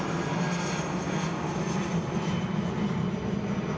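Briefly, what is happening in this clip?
Jet airliner passing overhead: a loud, steady rumble with a thin whine that slowly falls in pitch.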